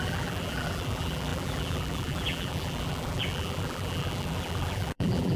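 Countryside ambience in long grass: a steady high insect drone with two short chirps about two and a half and three and a half seconds in. Near the end the sound cuts out for an instant and comes back louder, with a rapid pulsing chirp and a low rumble.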